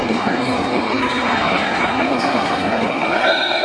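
Indoor basketball game: the ball bouncing on the hardwood court over the voices of the crowd filling the hall. Near the end a referee's whistle blows, calling a personal foul.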